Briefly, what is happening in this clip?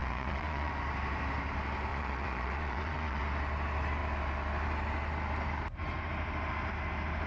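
Heavy diesel earthmoving machinery working, with a continuous deep engine rumble under load.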